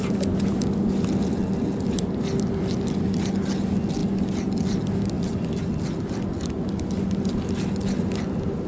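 Spinning reel being cranked steadily to retrieve a spoon lure: a steady whir with many small clicks.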